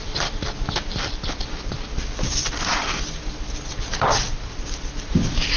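Close-up kitchen prep sounds: a butter knife scraping across a slice of bread with small clicks, then one sharp knock about four seconds in, likely the bread slice set down on the wooden board. Near the end a spoon knocks and scrapes while stirring filling in a glass bowl.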